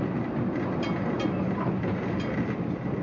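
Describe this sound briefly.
Akenobe Mine one-yen train, a small wooden mine-railway passenger car, running on its narrow track with a steady rumble and rattle.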